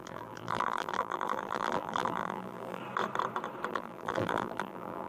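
A burst of rapid, irregular clicks and rattles lasting about four seconds inside a moving car, over faint steady road noise.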